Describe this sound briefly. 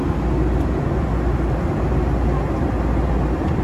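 Steady cabin noise of a Boeing 757-300 in flight: the hum of the jet engines and the rush of air past the fuselage, heard from a passenger seat.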